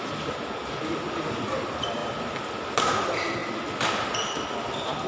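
Badminton rally: rackets strike the shuttlecock three times, sharp cracks about a second apart in the second half. Short high squeaks, typical of shoes on the court floor, come between the hits over a steady background hiss.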